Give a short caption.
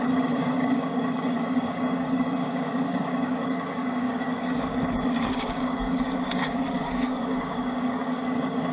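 Radio-controlled scale trucks running: a steady, even, engine-like idling hum.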